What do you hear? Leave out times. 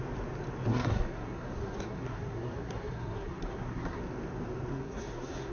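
Steady road noise inside a moving car's cabin: a low rumble of engine and tyres on the highway.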